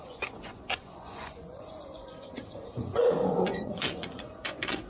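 A dog whining in a wavering tone, then giving a louder yelp about three seconds in, between sharp metal clicks from a steel grille gate being handled.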